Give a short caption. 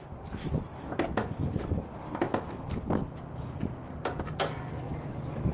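Several sharp clicks and knocks as the hood release latch under the grille is worked and the hood is lifted, over the steady hum of the idling 2.4 L four-cylinder engine.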